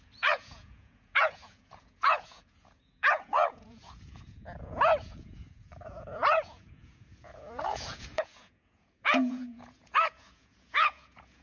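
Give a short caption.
A Pekingese barking at another dog.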